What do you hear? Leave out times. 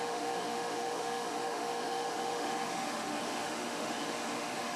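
Goodman central air conditioner condensing units running in cool mode: a steady machine hum of compressors under the whoosh of their fans, with several held tones.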